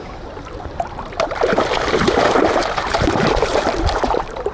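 River water sloshing and splashing close by, quiet at first, then louder with many small splashes from about one and a half seconds in until near the end.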